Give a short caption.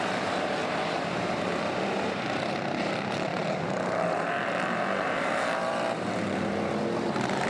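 Several racing lawn tractors' small engines running hard and revving, their pitch rising and falling as they pass.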